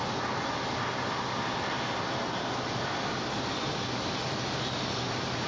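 Steady industrial background din of a large shipbuilding hall: an even rushing noise with a low hum and a faint high steady tone, no single event standing out.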